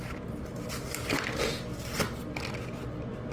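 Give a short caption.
Hot Wheels toy packaging being opened by hand: irregular plastic and cardboard clicks, crackles and tearing.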